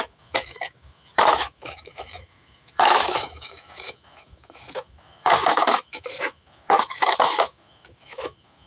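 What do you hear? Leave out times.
Dry, stiff palm-leaf bowls being picked up, shuffled and knocked against one another in their stacks: a string of short, irregular scraping and knocking noises.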